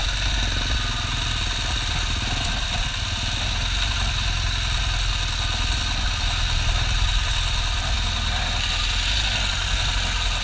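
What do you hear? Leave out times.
BMW R1200GS's flat-twin boxer engine running steadily at low revs as the motorcycle rides along a dirt single-track trail.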